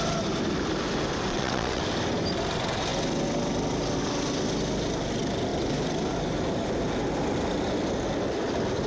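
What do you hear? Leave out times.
Sodi rental kart engine running at race pace, its pitch rising and falling over and over as it speeds up on the straights and slows for the corners, over a loud rushing noise.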